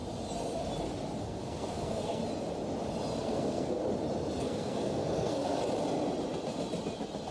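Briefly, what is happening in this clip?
Freight train passing close by at speed.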